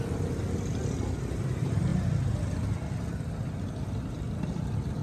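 Steady low engine rumble, swelling briefly about two seconds in.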